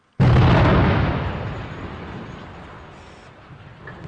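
Demolition blast of explosive charges at the base of a tall industrial chimney: a sudden loud bang about half a second in, with a deep rumble that fades over about three seconds.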